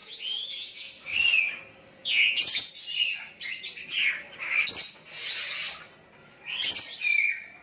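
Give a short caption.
A young lovebird chattering: short bursts of high, squeaky chirps come one after another.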